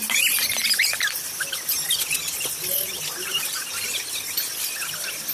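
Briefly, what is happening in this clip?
Small birds chirping, with scattered light clicks and scrapes.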